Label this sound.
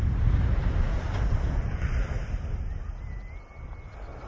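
ocean waves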